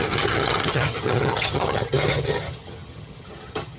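A cardboard mailer box being opened and crumpled brown kraft packing paper being rustled and crinkled by hand, busy for the first two or three seconds, then quieter, with one sharp click near the end.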